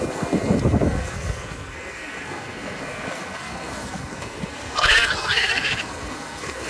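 Wind buffeting the phone's microphone over the wash of the sea, strongest in gusts about a second in. About five seconds in, a short, high, wavering call sounds for about a second.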